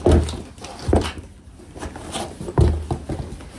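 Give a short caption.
Handling noises.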